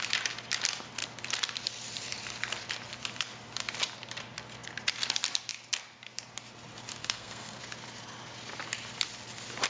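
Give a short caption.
Sticky protective paper being peeled off a clear plastic splash guard and crumpled in the hands.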